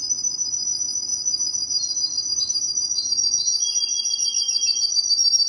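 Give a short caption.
Russian canary singing.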